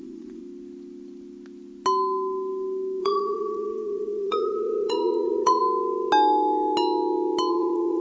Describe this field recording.
On your way at Hoscheid Klangwanderweg - sentier sonore, in the forest you can find this sound object by Michael Bradke entitled Röhrenglockenreihe. Its an instrument consisting of a group of steel tube hanging in a wooden frame, that can be played with a rubber ball sticks. Hoscheid, Klangobjekt, Röhrenglocken, Auf dem Klangwanderweg von Hoscheid. Im Wald findest du dieses Klangobjekt von Michael Bradke mit dem Titel Röhrenglockenreihe. Es ist ein Instrument, das aus einer Gruppe von gestimmten Stahlröhren besteht, die in einem hölzernen Rahmen hängen und wird mit einem Gummistock gespielt. Mehr Informationen über den Klangwanderweg von Hoscheid finden Sie unter: Hoscheid, élément sonore, tuyaux sonnants, Cet objet de Michael Bradke intitulé les Tuyaux Sonnants se trouve sur le Sentier Sonore de Hoscheid, dans la forêt. C’est un instrument composé d’un groupe de tubes en acier suspendus dans un cadre en bois sur lequel on joue avec des petits marteaux en caoutchouc.